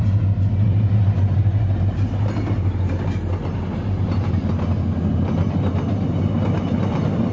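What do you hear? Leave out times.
A diesel passenger train running through the station.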